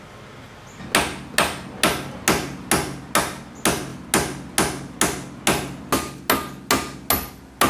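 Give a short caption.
Hammer blows on a punch driving a brake pad retaining pin out of a 1988 Pontiac Fiero rear brake caliper.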